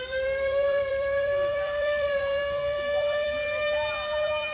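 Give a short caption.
Police SUV's siren sounding one slow wail.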